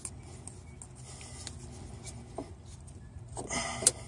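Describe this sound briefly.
Thin metal pick scraping and clicking against a plastic quick-connect fuel-line fitting while prying at its retaining clip: scattered sharp clicks with a few longer scrapes.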